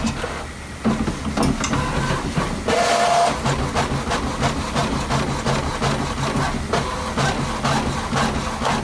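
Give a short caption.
HP OfficeJet Pro 8610 inkjet printer running a print job, with clicks and whirring as the sheet feeds and the print head moves.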